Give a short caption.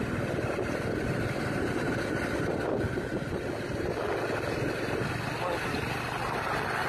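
Wind rushing over the microphone and motorcycle engine noise while riding alongside a motorcycle on the move, a loud, steady rough rush.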